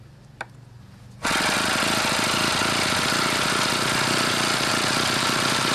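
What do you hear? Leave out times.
OS FS-48 Surpass four-stroke model airplane glow engine turning a 12x6 propeller: a few light clicks.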